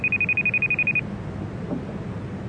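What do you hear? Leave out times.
Smartphone video-call ringing tone.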